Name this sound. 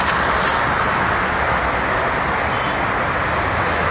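dipstick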